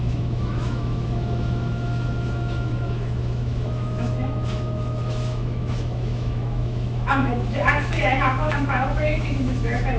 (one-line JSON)
{"title": "neoscenes: Prescott Transit Authority office", "date": "2010-02-22 10:18:00", "latitude": "34.55", "longitude": "-112.46", "altitude": "1636", "timezone": "America/Phoenix"}